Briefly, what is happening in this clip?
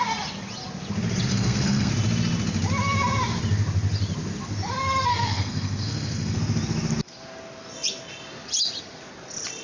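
Goats bleating off and on, short arched calls repeated about half a dozen times over a low steady hum.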